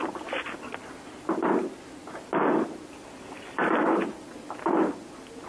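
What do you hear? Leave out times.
Plastic bowl scraper wiping thick choux paste off a stand mixer's flat beater and knocking against a stainless steel pot: a string of short scrapes and knocks, four of them louder than the rest.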